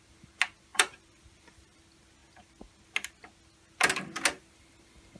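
Soft-touch transport buttons on a Technics RS-BX828 cassette deck being pressed, each giving a sharp click, as the deck is put into record and record-calibration mode. There are single clicks about a second in and about three seconds in, a short rattle of clicks from the deck's mechanism about four seconds in, and one more click near the end.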